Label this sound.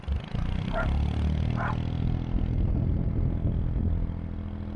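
boat engine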